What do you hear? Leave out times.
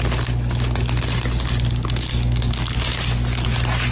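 Strips of thin clear plastic drill bags for a diamond painting crinkling continuously as they are handled and shifted in the hands, over a steady low hum.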